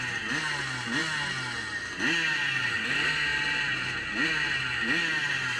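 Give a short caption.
125cc twinshock two-stroke motocross bikes revving while waiting to start.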